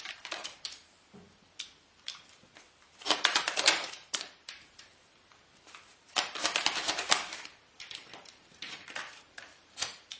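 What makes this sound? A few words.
playing cards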